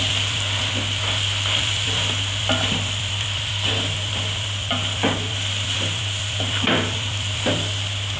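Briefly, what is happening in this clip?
Vegetables, tofu and egg stir-frying in a wok: a steady sizzle, with a spatula scraping and tapping the pan. The taps are scattered throughout.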